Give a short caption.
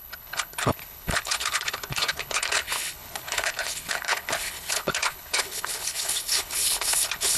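An iClimb mini folding camp table being set up: its aluminium slats and leg frames click, rattle and knock at irregular moments, with a few louder clacks, and some rustling of fabric and bags in between.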